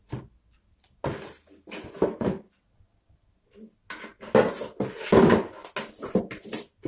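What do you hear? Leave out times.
A cat batting and pushing a small cardboard box across a laminate floor.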